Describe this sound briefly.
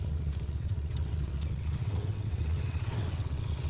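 Dirt bike engines running and revving as the bikes climb over rough forest ground.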